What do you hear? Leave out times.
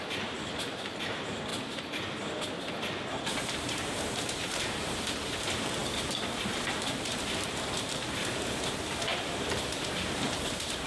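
600 hp William Roberts cross compound mill steam engine running with a steady mechanical clatter.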